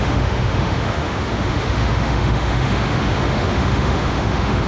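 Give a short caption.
Steady rush of ocean surf and wind.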